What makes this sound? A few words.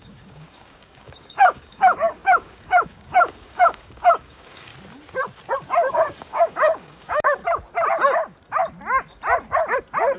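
dog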